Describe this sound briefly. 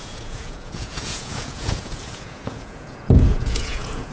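Kitchen handling sounds: a cloth towel rustling as it is laid over a bowl.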